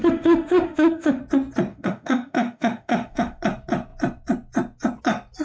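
A man laughing in a long, fast, even run of "ha-ha" bursts, about five a second.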